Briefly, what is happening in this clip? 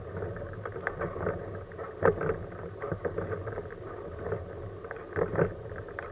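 Kuschall K-series manual wheelchair with a FreeWheel front wheel rolling along an asphalt road.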